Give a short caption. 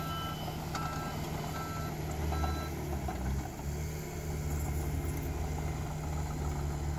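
Komatsu D31P crawler dozer's diesel engine running steadily under load.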